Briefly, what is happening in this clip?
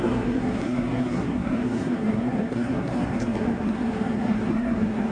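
A car driving at steady speed, heard from inside the cabin: a constant engine drone over continuous road noise.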